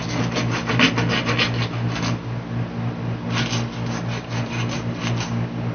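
A stiff plastic-bristle brush scrubbing a sneaker with cleaner, in quick back-and-forth strokes of about five a second. The strokes come in three runs, with a pause of about a second after the first and again before a short last run near the end.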